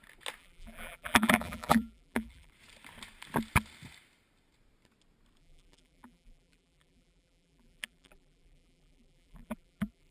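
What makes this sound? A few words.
falling tree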